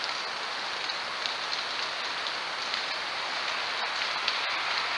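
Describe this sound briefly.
A steady, even hiss with faint scattered ticks.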